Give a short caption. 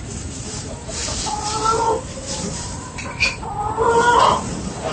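Chickens calling in the background.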